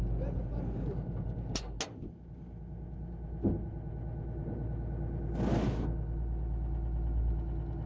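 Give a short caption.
Engine of a Mamba armoured police vehicle running steadily while the vehicle drives.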